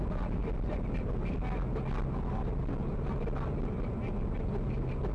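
Car driving steadily along a road, heard from inside the cabin: a constant low hum of engine and tyre noise.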